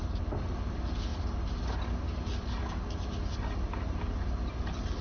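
Silicone spatula stirring a thin ketchup sauce in a glass bowl: soft, scattered scrapes and light taps against the glass, over a low steady hum.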